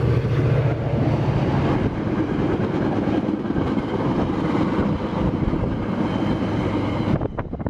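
A Metra diesel commuter train passing close by: the locomotive's engine gives a steady low hum for the first couple of seconds, then the bilevel coaches roll past with a steady rumble. Near the end the rumble drops and the wheels click over rail joints.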